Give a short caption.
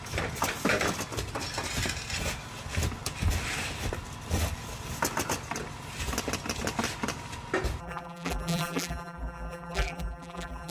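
Roofers working on a shingle roof: many irregular sharp knocks and pops from nailing and handling shingles, over a steady engine hum.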